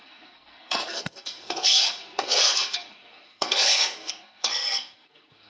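Metal spatula scraping and clanking against a steel bowl and wok as fish curry is dished out. It starts with a sharp clank about a second in, followed by about five short scrapes.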